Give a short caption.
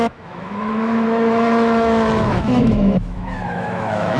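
Ford Fiesta rallycross car's turbocharged four-cylinder engine revving hard, its pitch rising and falling repeatedly through drifts, with tyres squealing. The sound changes abruptly several times as the shots cut.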